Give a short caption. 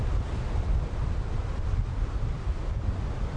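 Sea surf: waves breaking and foam washing up a sandy shore.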